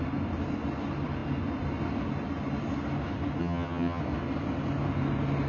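Steady low mechanical hum and rumble, unchanging throughout.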